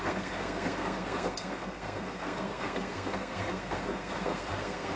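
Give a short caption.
Beko WMY 71483 LMB2 front-loading washing machine in its wash phase: the drum tumbles wet laundry, with water sloshing over a low, pulsing hum from its inverter motor.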